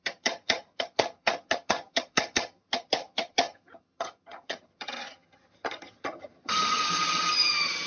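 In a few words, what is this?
power tool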